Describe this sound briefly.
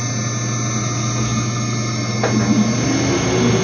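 2.2 kW Chinese CNC router spindle running steadily at about 7,500 rpm with a constant hum and high whine.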